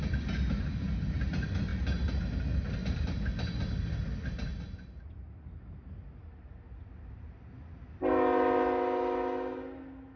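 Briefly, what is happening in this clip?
Freight train of covered hopper cars rolling past close by.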